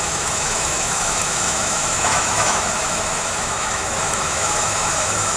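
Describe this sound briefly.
Hot oil sizzling steadily as a pakwan, a thin disc of wheat-flour and semolina dough, deep-fries in a steel pot.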